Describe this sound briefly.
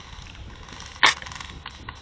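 Airsoft gunfire.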